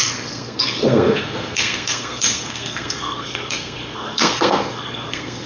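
King crab leg shells being cracked and pulled apart by hand: a string of sharp cracks and snaps, about nine in all, at uneven intervals. A short voice sound comes about half a second in.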